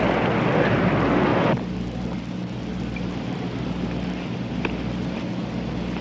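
Steady loud background noise that cuts off abruptly about one and a half seconds in, leaving quieter noise over a steady low electrical hum.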